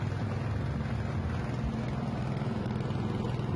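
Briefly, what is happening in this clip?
Banana stem and frond chopper driven by a small petrol engine, running steadily while it shreds banana fronds into fine green chaff.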